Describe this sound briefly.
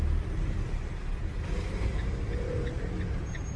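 Camper van cab interior while driving slowly in city traffic: a steady low engine and road rumble.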